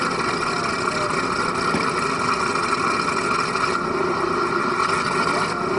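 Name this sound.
engine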